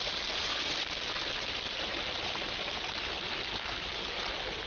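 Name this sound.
fountain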